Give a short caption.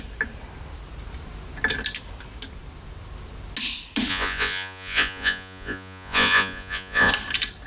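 Ratchet-head torque wrench clicking in short runs with pauses between, as the clutch pressure plate bolts are torqued down to 23–28 Nm.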